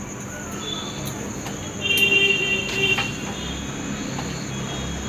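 Crickets chirping steadily, with a short ringing clatter about two seconds in.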